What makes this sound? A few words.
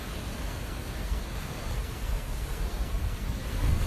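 ocean waves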